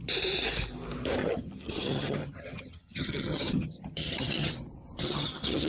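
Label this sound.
toy train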